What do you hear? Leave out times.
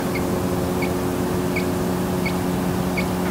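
Osprey calling during mating.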